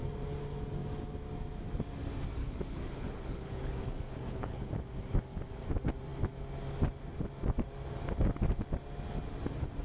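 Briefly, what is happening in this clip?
Wind buffeting a helmet-mounted microphone at road speed, over the steady running note of a Suzuki GSX-R 1000's inline-four engine, its pitch shifting up and down a little with the throttle.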